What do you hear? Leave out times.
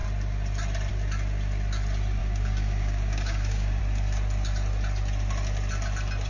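Vibratory bowl feeder running, a steady low hum under a dense, continuous rattle and clatter of plastic microduct connectors jostling along its spiral track.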